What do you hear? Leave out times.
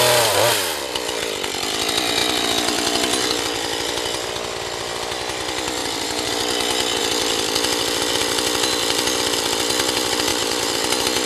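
Husqvarna 435 two-stroke chainsaw running at full throttle in the cut, its pitch dipping under load.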